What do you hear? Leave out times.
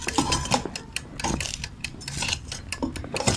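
Kitchen tongs clicking and scraping against the perforated air fryer basket in a quick, irregular series as breaded chicken fingers are turned over.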